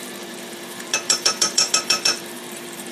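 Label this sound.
spoon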